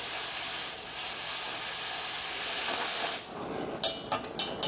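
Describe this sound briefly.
Oxy-acetylene cutting torch hissing steadily as it flame-cuts through the steel flange of an I-beam.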